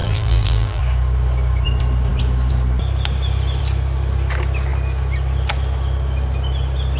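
Birds chirping, with short high calls scattered throughout, over a steady low hum. Two sharp clicks come about three and six seconds in.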